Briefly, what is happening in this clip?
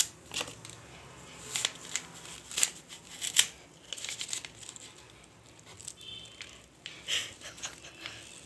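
Crumpled lined notebook paper rustling and crinkling in irregular bursts as it is handled, pulled out of a small cardboard box and unwrapped.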